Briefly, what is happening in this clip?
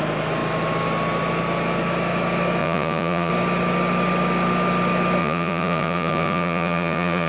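Honeywell-branded Generac whole-house standby generator's two-cylinder engine cranked by its electric starter.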